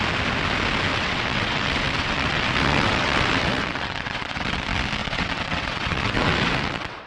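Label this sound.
firecracker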